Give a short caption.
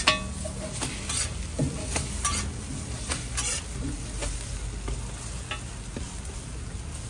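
Toast fillings sizzling on a street-stall griddle.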